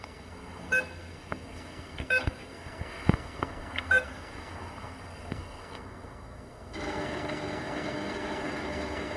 Santocka, Szczecin, Poland
ATM + Street Noise.